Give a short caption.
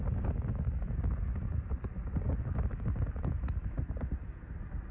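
Wind blowing across the microphone, with the road noise of a moving vehicle.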